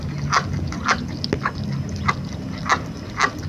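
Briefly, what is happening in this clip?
Kittens chewing sticky steamed shark meat and rice close to the microphone.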